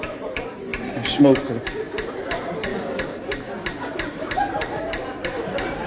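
Quiz answer timer ticking steadily, about four sharp ticks a second, as the time for the question runs out.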